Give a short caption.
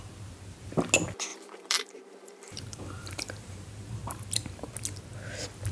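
Close-miked chewing of soft steamed momos (dumplings): irregular mouth clicks and smacks, over a low steady hum.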